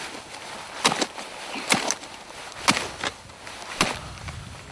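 A spade chopping down into heather-covered ground, digging into a rabbit burrow: five sharp strikes about a second apart, with a lighter knock just after the third.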